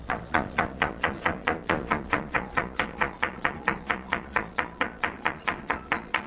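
A knife chopping salad vegetables on a cutting board, in a rapid, steady run of knocks about four or five a second, then one louder knock near the end.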